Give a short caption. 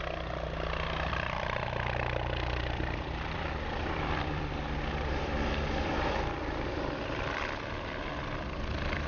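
Helicopter in flight close by: steady rotor and turbine engine noise with a held pitch.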